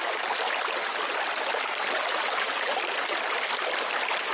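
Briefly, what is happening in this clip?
Shallow stream running steadily over rocks and stones, a continuous rush and babble of water.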